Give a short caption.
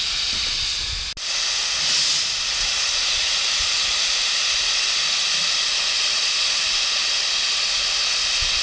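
A steam train's coaches rumbling along the track.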